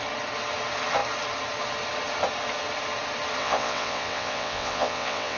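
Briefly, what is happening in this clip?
ENCAD NovaJet 750 wide-format inkjet printer printing: a steady mechanical whirr.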